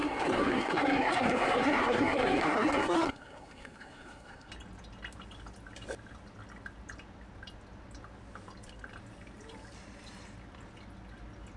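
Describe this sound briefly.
Salad spinner whirling wet shredded cabbage.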